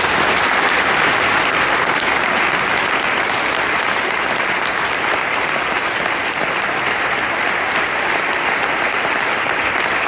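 Large audience clapping, breaking out suddenly and then staying dense and steady.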